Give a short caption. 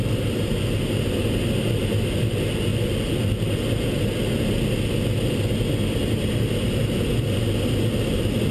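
Steady rush of air past the cockpit of a Mini Nimbus sailplane in unpowered gliding flight, a constant low-pitched noise that stays level throughout.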